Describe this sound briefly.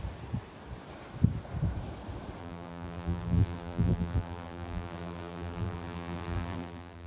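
Ocean surf washing on the beach with wind gusting on the microphone.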